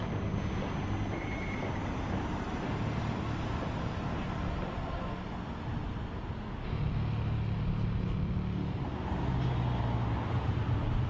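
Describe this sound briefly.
Steady city street traffic noise: a continuous low rumble of cars on the road.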